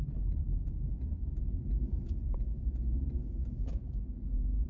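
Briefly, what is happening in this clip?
Inside a moving car on a rain-soaked road: a steady low rumble of engine and road noise, with scattered small ticks of raindrops on the windshield.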